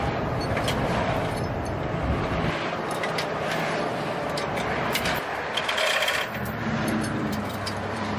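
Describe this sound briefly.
Roadside highway traffic noise with scattered clicks and knocks.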